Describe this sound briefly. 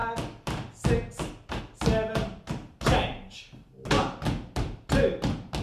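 Shoes tapping on a hardwood floor as several dancers practise tap triplets, three quick taps to each beat, in a fast even rhythm.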